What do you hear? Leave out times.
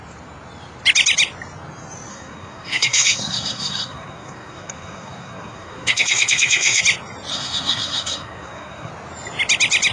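American robin singing.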